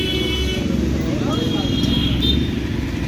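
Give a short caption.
A motor vehicle's engine running close by in street traffic, a steady low rumble.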